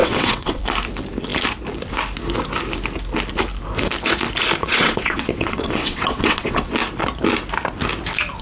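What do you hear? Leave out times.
Close-miked eating of raw carabinero shrimp.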